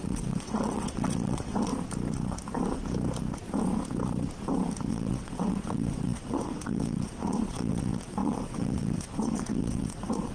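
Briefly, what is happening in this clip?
A kitten purring faintly and steadily while suckling a finger as if nursing, with small sucking clicks over the purr.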